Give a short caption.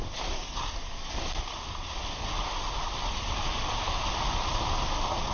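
A car driving on a wet road in the rain: a steady hiss of rain and tyre spray over a low road rumble.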